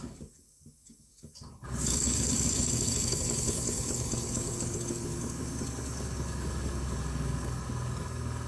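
Holzapfel CH110 twin-cylinder marine steam engine running on compressed air. After a pause it starts again about one and a half seconds in with a loud rush of air, then runs fast with rapid, even exhaust beats that settle a little in loudness.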